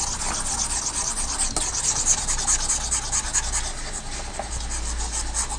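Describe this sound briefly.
Stylus rubbing and scratching back and forth on a pen tablet as handwritten working is erased, in rapid scratchy stretches with short pauses.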